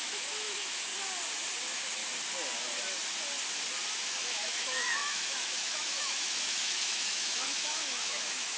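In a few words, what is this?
waterfall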